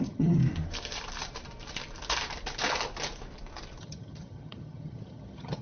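Foil trading-card pack wrappers crinkling and rustling as they are handled, in irregular bursts, loudest about half a second in and again around two and a half seconds in.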